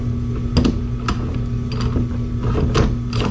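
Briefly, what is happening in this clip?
Locking pliers clicking and scraping on a plastic hose fitting as it is tightened onto a pipe manifold, in many short irregular clicks.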